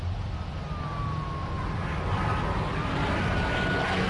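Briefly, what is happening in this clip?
A propeller aeroplane passing by.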